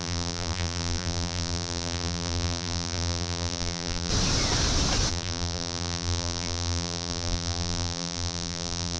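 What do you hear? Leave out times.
A steady, high-pitched chorus of insects such as crickets.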